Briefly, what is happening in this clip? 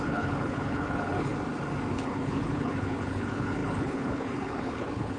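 High-clearance tractor's engine running steadily under load as it pulls a weeding cultivator through sugarcane rows.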